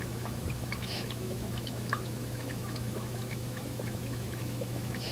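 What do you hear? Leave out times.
Dog lapping water from a bowl: faint, scattered wet laps and clicks over a steady low hum.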